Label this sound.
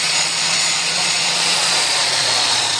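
angle grinder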